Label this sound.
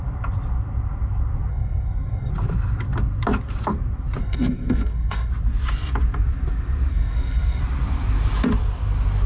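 cable handling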